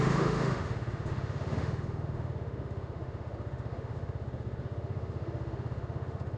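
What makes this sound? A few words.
scooter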